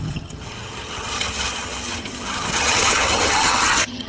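Skis carving and scraping across snow in a slalom turn, a hiss that grows louder towards the end and cuts off suddenly. Low wind rumble on the microphone at the start.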